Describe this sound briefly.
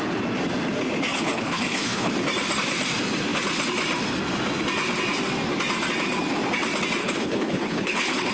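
Steel wheels of a mixed freight train's cars (tank cars, covered hoppers, gondolas, flatcars) rolling past close by: a loud, steady rumble with wheel clatter over the rail.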